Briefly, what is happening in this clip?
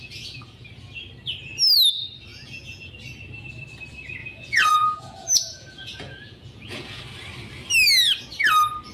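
A caged raja perling (Sulawesi myna) singing vigorously.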